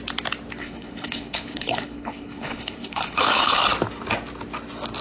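Plastic toy packaging crinkling and rustling in the hands, with scattered small clicks and a louder burst of rustling about three seconds in as a cardboard toy box is picked up and handled.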